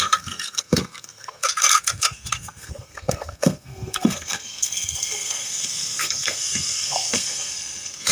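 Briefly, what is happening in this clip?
Irregular metallic clicks and scrapes as an AK-47 magazine is assembled by hand: the steel spring is worked into the magazine body and the bottom is pressed and fitted.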